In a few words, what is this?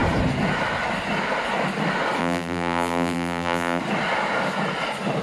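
train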